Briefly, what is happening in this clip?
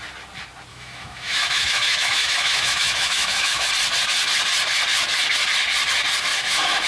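Medium-grit sandpaper rubbed up and down a wooden axe handle in long, steady spells of scratchy hiss, four of them with short pauses between, smoothing down the wood fibres raised when the varnish was scraped off. A few faint knocks come just before the sanding starts.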